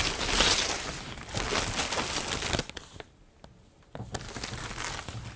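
Thin plastic protective bag crinkling and rustling as it is pulled off a computer monitor, with a short near-silent pause a little after halfway.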